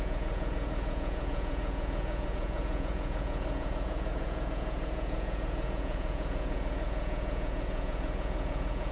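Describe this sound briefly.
John Deere tractor's diesel engine running steadily at low revs while its front loader inches a band saw forward on pallet forks.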